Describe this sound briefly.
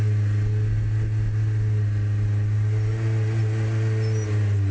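Street sports bike's engine revved hard and held at high revs for long stretches, dipping and rising again several times, as the bike works on hard field soil.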